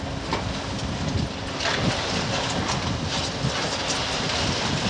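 Renault Trucks hook-lift truck's diesel engine running under hydraulic load, with a steady hum, as the roll-off container is tipped higher. The load of fill rumbles out of its tail, and wind hisses on the microphone.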